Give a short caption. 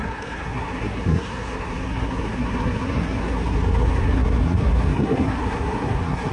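Ford Transit Custom van's diesel engine idling steadily, its rumble growing as the front of the van comes near. There are a few short crunches, likely of gravel underfoot.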